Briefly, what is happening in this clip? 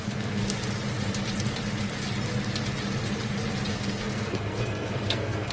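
Oil sizzling and crackling in a cast-iron pan as egg-battered, meat-stuffed red bell pepper rings (jeon) fry, with a dense patter of tiny spits and pops. A steady low hum runs underneath.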